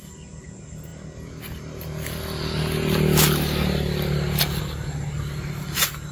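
A motorcycle passing by on the road, its engine growing louder to a peak a little after three seconds in and then fading away. A few sharp clicks sound over it.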